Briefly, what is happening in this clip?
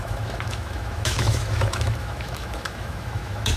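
Metal ladle and spatula stirring a large aluminium pot of simmering chicken soup.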